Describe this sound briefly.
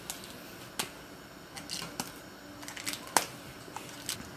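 Small clear plastic toy wrapper crinkling and tearing as it is pulled open by hand: scattered soft crackles and clicks at irregular times.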